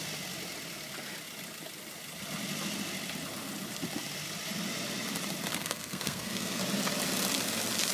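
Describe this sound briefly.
Daihatsu Terios engine running at low revs as the 4x4 crawls slowly through tall grass, a quiet steady hum.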